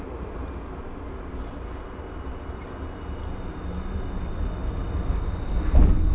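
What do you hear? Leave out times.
Hiroshima Electric Railway streetcar running, heard from on board: a steady low rumble of motors and wheels on the track.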